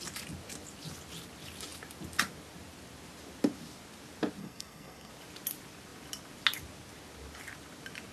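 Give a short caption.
Hands squeezing, stretching and kneading clear slime, making irregular sticky pops and clicks. Later the slime is pressed into crumbled eyeshadow powder and glitter in a plastic tub, and the popping goes on.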